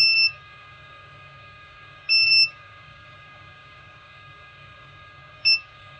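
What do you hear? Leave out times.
Multimeter beeping in continuity test mode as its probes touch points on a circuit board.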